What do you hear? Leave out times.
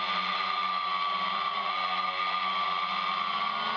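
Multirotor's electric motors and propellers, heard from the craft's own frame.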